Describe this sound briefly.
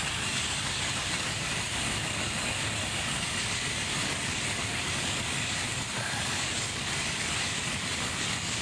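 Loaded coal train's hopper cars rolling past on the rails, a steady rumble and clatter.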